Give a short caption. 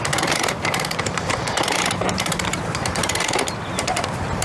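Rapid, repeated clicking of a hand-cranked winding tool turning the torsion spring inside an A&E 8500 manual awning's roller tube counterclockwise.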